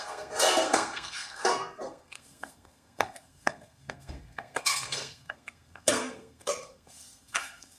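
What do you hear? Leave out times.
A spoon scraping and knocking against a plastic bowl as thick tofu-meatball dough is stirred, in quick irregular strokes.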